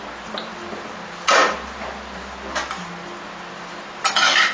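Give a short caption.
Metal slotted spatula scraping and clanking against a metal kadhai as stir-fried noodles are tossed and mixed. The strokes are short and irregularly spaced, with gaps between them.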